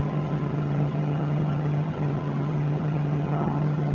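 Steady low hum of room machinery, with no distinct handling clicks standing out.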